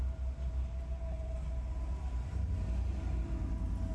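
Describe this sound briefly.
Loud steady low rumble of a vehicle.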